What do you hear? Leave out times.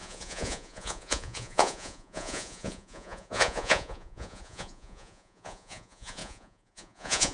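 Hands opening a Topps Chrome Logofractor cardboard box and pulling out the card packs: irregular bursts of cardboard rustling, tearing and wrapper crinkling, with a few light thunks.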